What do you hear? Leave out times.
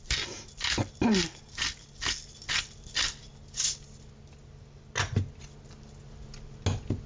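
Pepper being added over a skillet of sausage gravy.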